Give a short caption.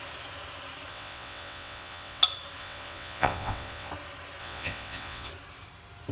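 Sweet potato leaves sizzling in a stainless steel pot.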